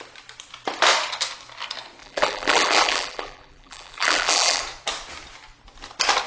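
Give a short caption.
Ruger 10/22 rifle being reloaded.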